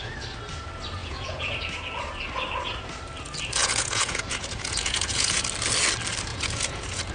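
Clear plastic wrapper crinkling as it is peeled off an individually wrapped processed cheese slice, a crackly rustle about four seconds in that lasts some two seconds, over a steady low hum and faint high chirps.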